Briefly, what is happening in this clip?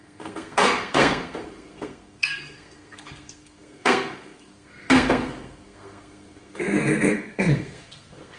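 Glass vodka bottle and shot glasses knocking and clinking on a tabletop as vodka is poured: a string of sharp clinks and knocks.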